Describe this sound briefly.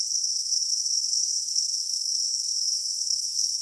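Dense, steady high-pitched chorus of many farmed crickets chirping together in their rearing pen.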